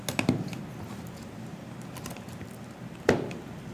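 Metal spoon scraping and knocking against a plastic tub while scooping butter: a few light clicks near the start and one sharper knock about three seconds in.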